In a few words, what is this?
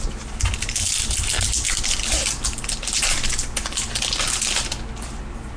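card wrapper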